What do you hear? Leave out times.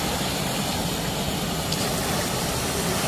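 Steady rush of river water pouring through a weir's floodgates: an even, unbroken noise with no rhythm.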